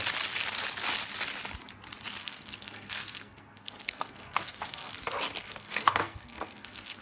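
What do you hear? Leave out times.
Clear plastic bag wrapping a handheld two-way radio crinkling as it is handled and pulled off.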